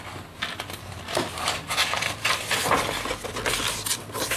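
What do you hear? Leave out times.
Paper pages of a picture book being turned and pressed flat by hand, rustling, with a few sharp taps and clicks among them.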